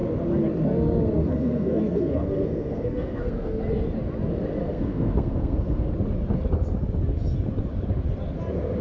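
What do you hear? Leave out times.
Steady wind rumbling on the camera microphone high up on a fairground ride, with indistinct voices of riders mixed in.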